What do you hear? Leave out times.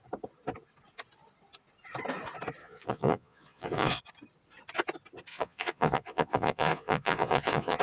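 Metal parts clinking and rattling as a power window regulator is worked into place inside a bare steel car door.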